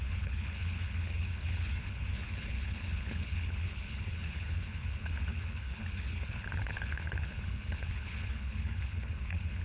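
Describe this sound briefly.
Steady low wind rumble and road noise from a moving car, picked up by a camera mounted on the outside of the car.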